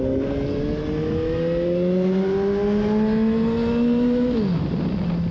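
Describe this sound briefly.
Suzuki GSX-S750's inline-four engine accelerating hard from a standstill.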